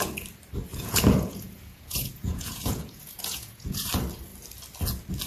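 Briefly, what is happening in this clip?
Hands kneading soft bread dough in a glass bowl, working freshly poured olive oil into it: faint, irregular wet squelches and squishes.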